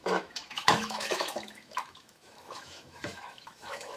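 Liquid poured from a glass measuring cup into a steel pot of sorrel drink, splashing irregularly, with several short knocks of the cup and utensils against the pot.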